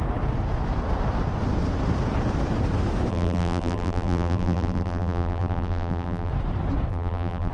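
Porsche Cayenne on the move: a steady rumble of road and wind noise.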